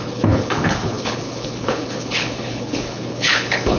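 Butter melting with a faint sizzle in a hot stainless pot, over a steady low hum. A few short knocks break in, the loudest about half a second in and two more near the end.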